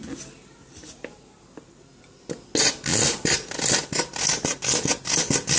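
Plastic syrup bottle held upside down and squeezed over waffles, giving a quick run of scratchy crackling clicks, several a second. The clicks start about two and a half seconds in, after a near-quiet start.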